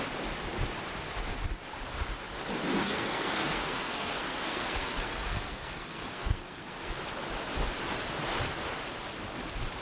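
Ocean surf washing against the rocks at the foot of a sea cliff, a steady rushing hiss, with wind buffeting the microphone in brief low thumps.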